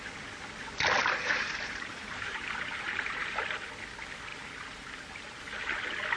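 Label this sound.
gunshot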